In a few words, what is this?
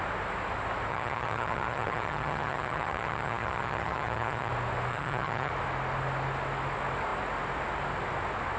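diesel locomotive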